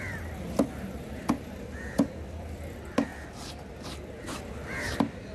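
A heavy curved fish knife chopping through fish pieces onto a thick wooden board: about six separate sharp chops, roughly a second apart. In the second half a plastic scraper rubs across the board.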